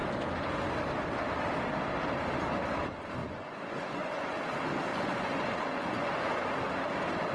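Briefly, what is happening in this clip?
CAT 349E tracked excavator working under load, its diesel engine and hydraulics running steadily while the demolition crusher on its arm bites and breaks reinforced concrete, with continuous crunching and scraping of concrete and rebar.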